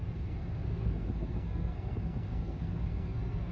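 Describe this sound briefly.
Car interior noise while driving through a road tunnel: a steady, low drone of engine and tyres on the road surface, heard inside the cabin.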